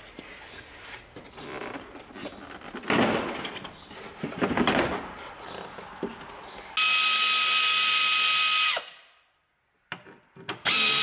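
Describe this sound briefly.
Power drill running in several short bursts.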